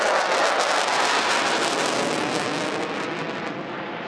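Saab JAS 39 Gripen's Volvo RM12 turbofan in afterburner as the fighter climbs away: a loud, crackling jet roar that fades a little near the end.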